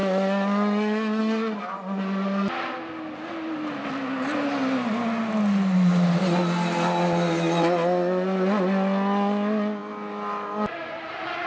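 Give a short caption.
Sport prototype race car engine running hard at high revs up a hillclimb.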